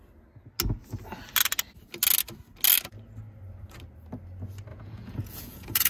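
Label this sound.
ratchet wrench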